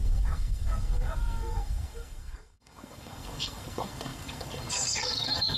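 Hunting hounds barking and yelping in the distance over a low rumble. After an abrupt cut about two and a half seconds in, the sound is quieter, and near the end a bird gives a high, falling whistled call.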